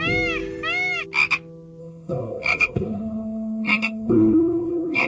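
Beluga whale calls: a quick series of rising-and-falling chirps, about three a second, then held whistles that shift pitch, with short squeaks about every second.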